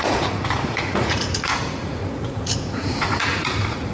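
Irregular small clicks and knocks of a screwdriver working the screws out of a plastic pendant control housing, with the plastic case handled in the hand.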